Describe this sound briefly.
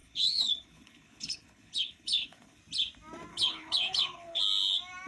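Caged bird giving a run of short, sharp, high chirps.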